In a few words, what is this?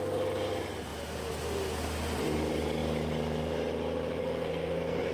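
truck engine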